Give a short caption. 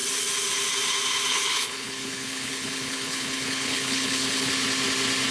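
Belt grinder running with a steady motor hum.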